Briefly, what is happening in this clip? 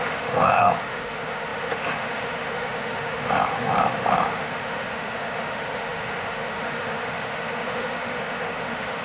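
Handling noise of rubber toy frogs being moved by hand over a wooden shelf: scattered rubs, rustles and light taps against a steady hiss.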